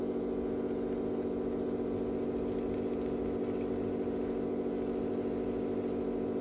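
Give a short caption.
Steady electrical hum with a buzzing stack of overtones that holds level throughout, the kind given off by mains-powered equipment.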